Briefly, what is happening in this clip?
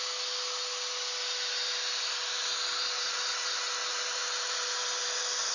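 Trim router serving as the spindle of a homemade CNC router, running at speed while its bit cuts through a plastic sheet.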